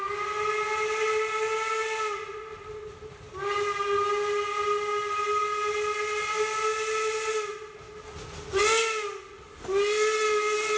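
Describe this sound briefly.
Steam whistle of NCRR locomotive #17 "York" sounding the grade-crossing signal, long, long, short, long, on one steady note.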